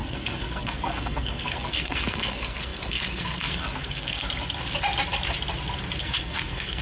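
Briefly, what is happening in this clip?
Chickens pecking and scratching at feed on dry ground.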